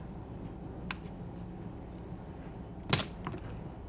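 Plastic lip-gloss tube clacking as it is set down: a faint tap under a second in, then a sharp click a little under three seconds in with a lighter one just after, over a steady low hum.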